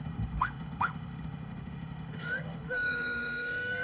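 Small 50cc dirt bike engine idling steadily, with a toddler's long, level-pitched squeal near the end and two short rising yips about half a second and a second in.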